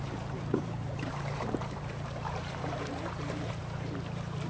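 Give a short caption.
Shallow river water splashing and trickling around elephants and a person wading in it.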